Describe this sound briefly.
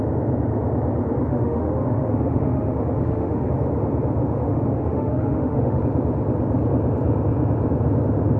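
GE C44-9W diesel-electric locomotives working under power at the head of a double-stack freight train: a steady low engine rumble that slowly grows louder as the train approaches.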